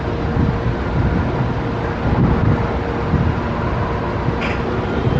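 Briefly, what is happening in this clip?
Low road-traffic rumble of vehicles at the railroad crossing.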